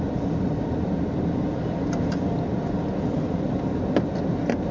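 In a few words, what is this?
car interior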